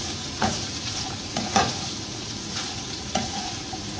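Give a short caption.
Carrot, capsicum, peas and chicken sizzling in oil in a non-stick wok while a spatula stir-fries them: a steady sizzle with scattered knocks and scrapes of the spatula against the pan.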